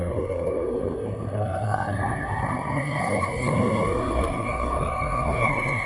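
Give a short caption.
Pierce fire truck's diesel engine running as the truck pulls out.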